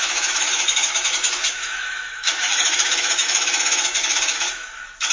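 A car's starter solenoid clicking in a fast, steady chatter that breaks off briefly twice. This is typical of a bad starter solenoid, a bad starter or a dying battery.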